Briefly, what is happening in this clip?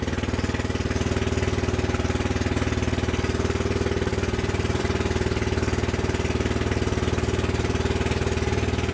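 Outrigger boat's engine running steadily at cruising speed: a loud, even, chugging drone that does not change.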